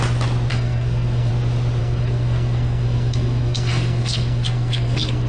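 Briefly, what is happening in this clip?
Carburetor bank being forced into its rubber intake boots on a Honda Magna 750 V4, not yet seated.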